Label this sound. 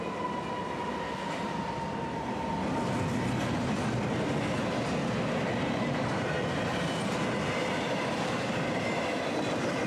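freight train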